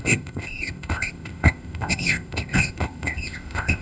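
Felt-tip marker squeaking on a glass lightboard as an equation is written: a quick run of short, high squeaks that bend in pitch, one with each pen stroke, mixed with light ticks as the tip touches down.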